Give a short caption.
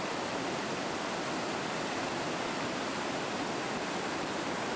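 Whitewater rapid pouring over granite ledges: a steady, even rush of water.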